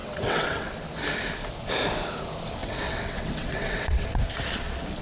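Handling noise from a camera being adjusted by hand: soft rustling and scraping, then two sharp knocks close together about three and a half seconds in.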